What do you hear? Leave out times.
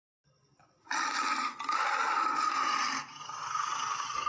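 A run of different animals' calls edited one after another, each clip cutting off abruptly into the next.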